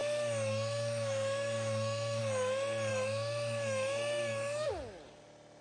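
Power sander running on body filler with a steady whine that wavers and dips slightly as it is worked against the panel. About four and a half seconds in it is switched off and winds down quickly in pitch to a stop.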